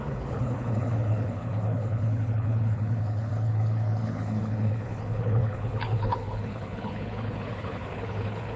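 Boat's outboard motor running slowly at low revs, a steady low hum that swells a little mid-way and eases off toward the end.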